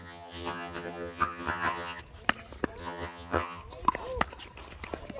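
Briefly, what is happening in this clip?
Pickleball rallies.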